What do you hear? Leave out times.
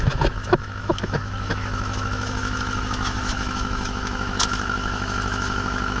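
An engine running steadily with an even low hum.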